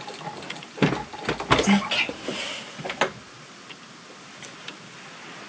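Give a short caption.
Clicks, knocks and rattles from a plastic-bodied Singer sewing machine being handled and lifted by its carry handle.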